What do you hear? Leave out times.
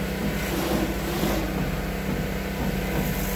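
Pressure washer running with a steady low motor hum under the hiss of its high-pressure water jet spraying onto a metal barbecue.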